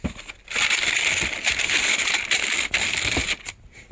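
Tissue wrapping paper in a sneaker box crinkling and rustling as it is handled, a dense crackle starting just under a second in and stopping shortly before the end.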